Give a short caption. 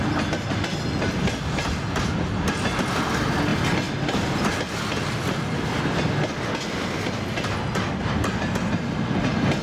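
Container freight train passing close by: a steady rumble of the wagons with many rapid clicks of wheels running over the rail joints.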